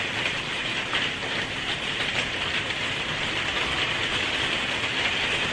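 Steady, even hiss of background noise, with a few faint ticks.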